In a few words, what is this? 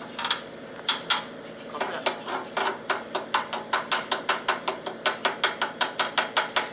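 hammer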